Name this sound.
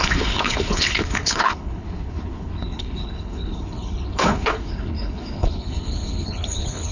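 pouring slurry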